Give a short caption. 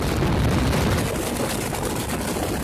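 Wind rushing over the microphone and the rumble of a fast-moving express train, heard from the open doorway of a coach.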